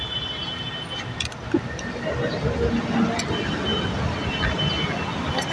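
Low, steady rumble of city traffic with faint, indistinct voices of people nearby.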